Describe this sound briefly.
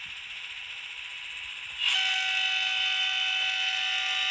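The onboard sound decoder of an HO-scale Modellbahn Union VW KLv maintenance rail car plays its effects through a tiny speaker, so the sound is thin and without bass. A running sound with scattered clicks and rattles comes first.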